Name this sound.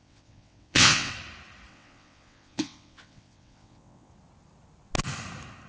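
firecracker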